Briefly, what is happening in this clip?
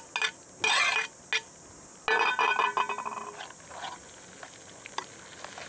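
A metal spoon scraping and clinking against a metal plate while mixing a mash of roasted tomatoes and peppers.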